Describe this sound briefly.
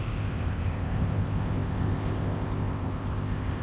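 Street traffic noise.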